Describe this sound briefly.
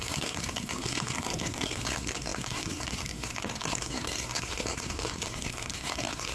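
Steady rain falling close by: an even hiss dotted with many sharp drop ticks.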